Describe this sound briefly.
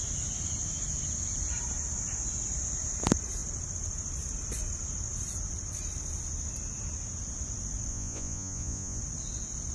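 Insects droning steadily on one high pitch over a low outdoor rumble.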